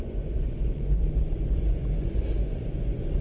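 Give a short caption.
Off-road vehicle's engine running under load as it is driven over a muddy, rutted dirt track, heard from inside the cabin; the engine pitch rises and falls as the driver works the throttle, over a steady low rumble from the tyres and body.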